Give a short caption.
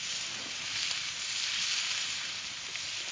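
Bacon strips sizzling in a frying pan over an open wood fire, with a steady hiss and small pops.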